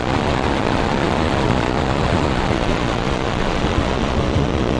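Ocean surf breaking and washing up the beach, a steady rushing noise.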